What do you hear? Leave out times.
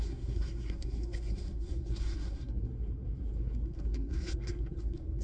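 Someone eating a burger and fries: chewing, with paper wrapper and bag rustling in short bursts, over a steady low rumble inside a car.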